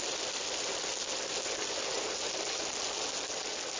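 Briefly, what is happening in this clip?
Rain-like steady hiss with a fine crackle of drops, used as the sound bed of a channel logo intro.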